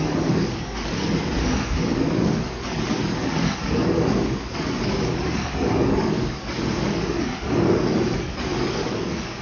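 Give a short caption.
Carpet-extraction machine's vacuum pulling water up a long hose through a floor wand pushed across carpet, a steady rush that swells and eases with each stroke of the wand.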